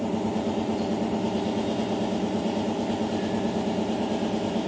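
An engine idling steadily, with a fast, even pulse to its hum.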